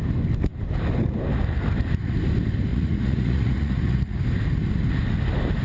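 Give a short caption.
Wind buffeting a helmet camera's microphone as a horse gallops cross-country: a loud, steady, low rumble.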